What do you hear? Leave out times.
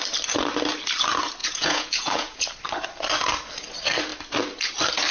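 Hard clear ice being bitten and chewed, a dense run of sharp crunches and cracks that goes on without a break.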